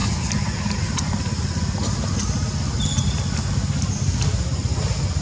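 Steady low outdoor rumble, with scattered faint high ticks and a brief high chirp about two and a half seconds in.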